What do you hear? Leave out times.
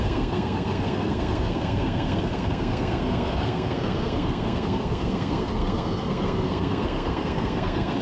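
Small waterfall pouring into a rock pool: a steady, even rush of falling water.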